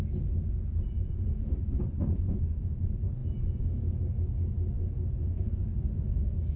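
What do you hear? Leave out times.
Steady low rumble of a moving passenger train heard from inside the carriage, with a few faint clicks scattered through it.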